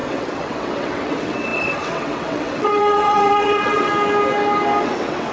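A vehicle horn sounds one long steady note for about two seconds, starting about three seconds in, over the noise of passing street traffic.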